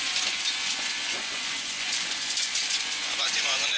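Rally car driving on a gravel stage, heard from inside the cabin as a quiet, steady wash of engine, tyre and gravel noise.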